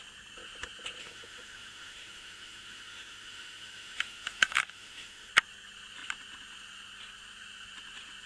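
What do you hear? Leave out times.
Steady hiss with a faint hum, broken by scattered light clicks and knocks.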